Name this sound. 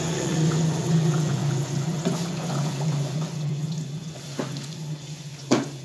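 boiling curry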